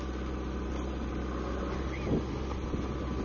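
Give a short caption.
JCB 3DX backhoe loader's diesel engine running steadily as it digs wet clay and swings it into a tractor trolley, with a few sharp knocks along the way.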